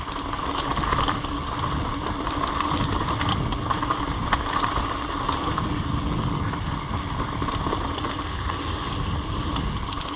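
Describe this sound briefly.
Mountain bike riding a dirt trail: tyres rumbling and the bike rattling over rough ground, with wind buffeting the microphone.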